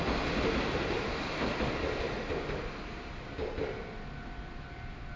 Donggang Road, Yilan City - Train traveling through
Train traveling through, Standing beside the railroad crossing, Binaural recordings, Zoom H4n+ Soundman OKM II